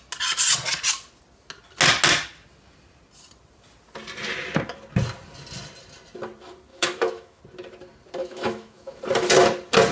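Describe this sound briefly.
Hands working on a stainless-steel toaster: quick scratching and rubbing strokes.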